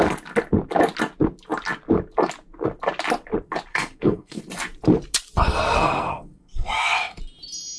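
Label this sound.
drinking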